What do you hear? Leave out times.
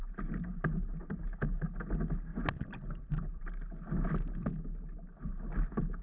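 Water sloshing and slapping against a stand-up paddleboard, with irregular splashes, muffled.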